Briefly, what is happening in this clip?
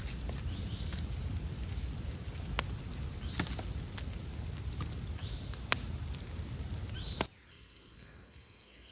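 Dry wood ash being handled and pressed by hand into the insulating gap of a clay furnace, with soft crunching and rustling.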